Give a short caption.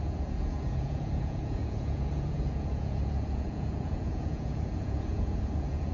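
A fishing boat's diesel engine running steadily at low revs as the boat manoeuvres in the harbour, a constant low engine drone.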